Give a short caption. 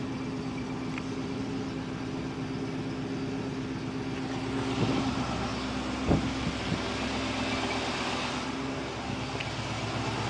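Rover SD1 engine idling while warming up after a cold start.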